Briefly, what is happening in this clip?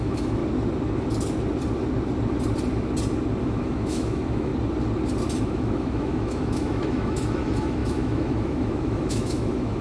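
Diesel-electric locomotive idling close by: a steady low rumble, with scattered sharp clicks.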